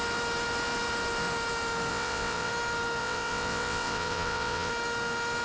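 Sunnysky 2204 brushless motor spinning a 6045 propeller on a foam flying wing, heard from a camera on the airframe. It gives a loud, steady whine at part throttle, which dips slightly in pitch at the very start and then holds, over a low rushing noise.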